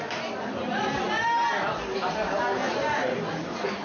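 Voices talking over one another in a large hall: speech and audience chatter.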